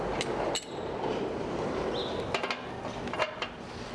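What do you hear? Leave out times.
Metal clinks and sharp knocks of hand tools working the connecting-rod bearing cap bolts on an upside-down engine block.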